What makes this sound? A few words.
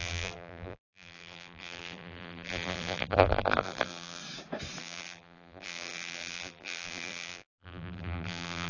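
spray can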